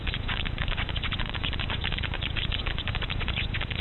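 Mountain bike rolling down a rocky trail: a faint, fast, dense rattle of tyres on stones and loose parts shaking, over a low rumble.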